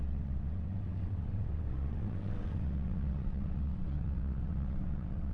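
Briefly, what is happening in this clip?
1957 Ford Thunderbird's Y-block V8 engine running as the car is driven.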